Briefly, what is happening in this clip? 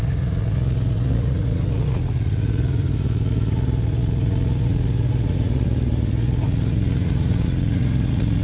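Side-by-side UTV engine running steadily near idle, its pitch sagging and recovering several times during a winch pull up a steep, muddy climb.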